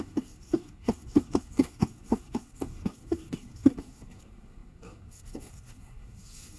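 Steel chisel back being lapped by hand on the wet 3000-grit side of a combination waterstone: short, regular scraping strokes about four a second that stop about four and a half seconds in. Near the end comes a soft cloth wipe.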